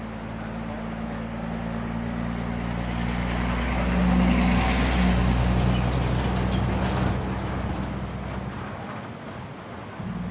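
A heavy truck driving past close by: a steady low engine drone that grows louder, peaks around the middle and fades away, then swells again briefly near the end.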